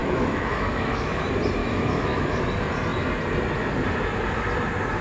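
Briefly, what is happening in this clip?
Steady outdoor background rumble and hiss, such as distant traffic and shipyard machinery, with no single event standing out.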